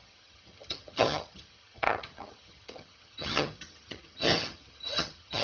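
DeWalt cordless drill being readied with a hole saw bit: a series of short clicks and rattles at the chuck, with two brief blips of the drill motor whining.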